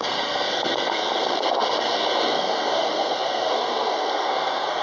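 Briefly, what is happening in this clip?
Sea waves breaking and washing up a pebble beach: a steady surf hiss.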